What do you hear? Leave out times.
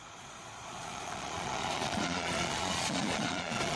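A passenger multiple-unit train approaching and passing close by.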